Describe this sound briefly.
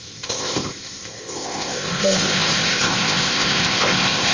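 Beef and potato curry sizzling and bubbling in an aluminium pot as a metal spoon stirs it, with two sharp clinks of the spoon against the pot.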